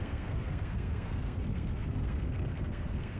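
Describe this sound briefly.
Heavy wind buffeting on the camera's built-in microphone at riding speed, with the Honda VFR750F's V4 engine faintly underneath.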